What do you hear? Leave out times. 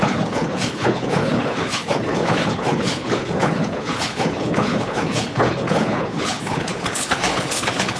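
Old stationary engines running with a steady, rhythmic mechanical clatter.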